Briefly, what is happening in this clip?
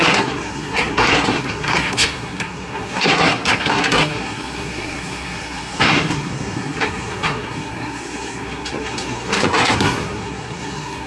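Hitachi EX200 hydraulic excavator's diesel engine running steadily, with repeated loud clanks and knocks in clusters as the machine works its boom and bucket.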